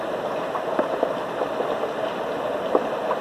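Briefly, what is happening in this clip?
Steady rain falling, a continuous hiss dotted with many small irregular drop ticks and splashes.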